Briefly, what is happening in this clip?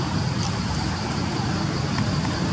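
Steady low rumble with a continuous high-pitched drone of insects above it, and a few faint ticks.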